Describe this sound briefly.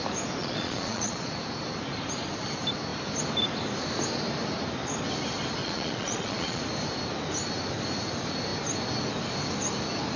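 Outdoor ambience.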